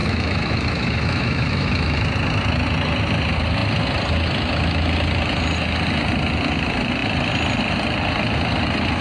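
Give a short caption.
Diesel engines of garbage trucks running as they drive past and turn in.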